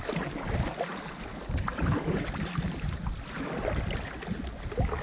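Paddle strokes splashing in the water beside an inflatable tandem stand-up paddleboard, at irregular moments, with wind noise on the microphone throughout.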